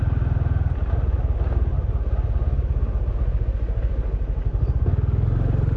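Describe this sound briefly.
Motorcycle engine running at a steady speed during a ride, under a heavy low rumble.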